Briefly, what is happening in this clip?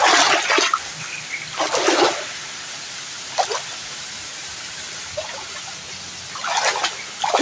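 Water splashing and sloshing in a shallow stream as a person wades and scoops with a hand net, in irregular bursts with quieter gaps between.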